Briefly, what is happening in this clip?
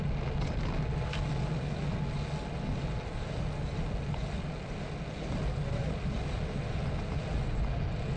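Steady low rumble of wind and road noise picked up by a bicycle-mounted GoPro HERO8 while riding.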